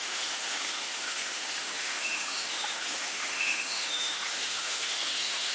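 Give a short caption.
Steady, even hiss like running water, with faint short high chirps now and then.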